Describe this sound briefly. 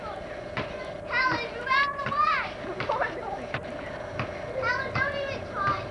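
Young children's voices calling out and shouting in play, in two short bursts, over a steady faint hum.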